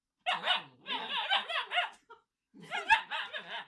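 Husky-type puppy 'talking': two runs of wavering, yodelling whines and grumbles, then a short one near the end.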